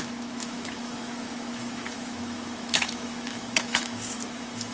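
Oil sizzling in a frying pan as fried rolled tacos are lifted out with metal tongs into a wire-mesh strainer, with several sharp clicks of the tongs against the strainer and pan. A steady hum runs underneath.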